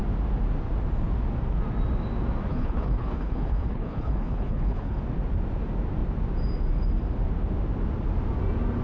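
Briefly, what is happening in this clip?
Steady outdoor city background noise: a low rumble with a fainter hiss over it, and a couple of faint, short high chirps.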